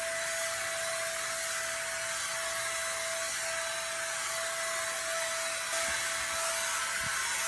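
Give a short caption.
INGCO SPG3508 450 W electric HVLP spray gun running and spraying paint: its motor gives a steady high whine over a constant hiss of air and paint.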